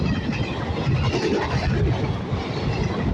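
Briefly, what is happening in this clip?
Express train coaches passing at high speed, about 130 km/h: a loud, continuous rumble with a rapid clatter of wheels over the rail joints.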